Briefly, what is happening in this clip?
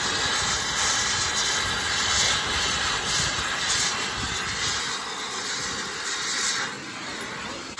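Oxy-fuel cutting torch with a gouging tip hissing steadily as it cuts a deep groove into a cone crusher's steel mantle liner just below the mantle nut.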